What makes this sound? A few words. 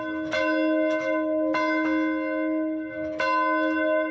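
church bell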